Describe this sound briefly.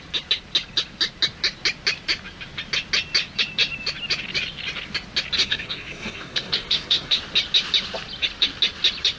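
Purple heron chicks bill-clicking and calling.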